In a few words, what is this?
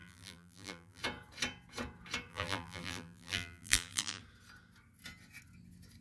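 ratchet wrench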